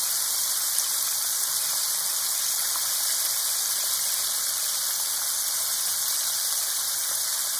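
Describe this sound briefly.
Chicken pieces deep-frying in hot oil, a steady sizzle of bubbling oil.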